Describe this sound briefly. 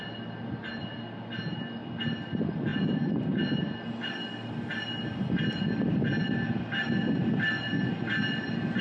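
RTD A-Line Silverliner V electric commuter train approaching the platform. A steady hum is joined by clicking.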